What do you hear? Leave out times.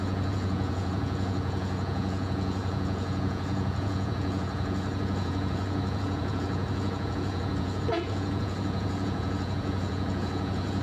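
Heavy truck's diesel engine running steadily while driving, heard from inside the cab.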